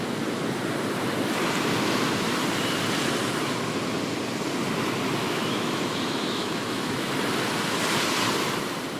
Neringos sav., Lithuania - Windy Beach
Recordist: Raimonda Diskaitė
Description: Windy day on the beach. Large waves crashing, lifeguard warning whistles and kids talking in the background. Recorded with ZOOM H2N Handy Recorder.
31 July 2016